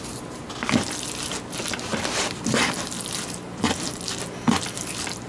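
Bibimbap being stirred in a plastic takeout container: four sharp knocks of the utensil against the container, roughly a second apart, over soft rustling of the rice being mixed.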